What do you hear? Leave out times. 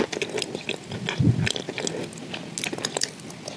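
Close-up biting and chewing of crumbly shortbread spread with chocolate cream.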